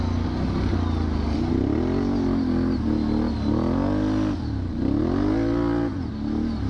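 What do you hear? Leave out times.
Can-Am Renegade 1000 XXC ATV's V-twin engine running on a trail ride, its revs rising and falling again and again with the throttle.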